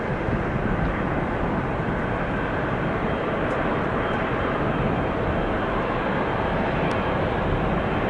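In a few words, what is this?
jet airliner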